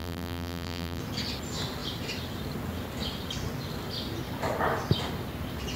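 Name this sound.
chirps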